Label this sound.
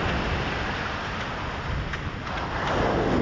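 ocean waves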